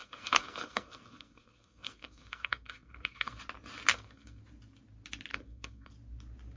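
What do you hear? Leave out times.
A sheet of origami paper being handled, folded and creased by hand: faint, irregular rustling with many short crackles, a few of them sharper.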